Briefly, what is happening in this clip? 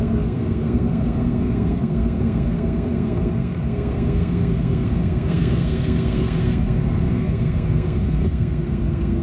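Cabin noise of a Boeing 737-500 taxiing, heard from a window seat over the wing: its CFM56-3 turbofans at low taxi thrust make a steady low rumble with a humming tone.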